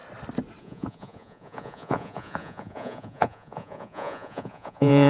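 Scattered light clicks, knocks and scrapes as a new pleated cabin air filter is slid into its plastic housing behind the glovebox and the wiring harness beside it is pushed aside by hand.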